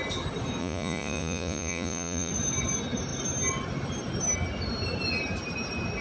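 Bilevel passenger cars of an arriving train rolling slowly along the platform: a steady low rumble of wheels on rail, with thin high squeals that come and go.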